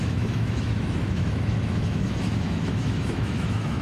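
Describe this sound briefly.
Double-stack intermodal freight train's container well cars rolling past at speed: a steady, loud rumble of steel wheels on the rails.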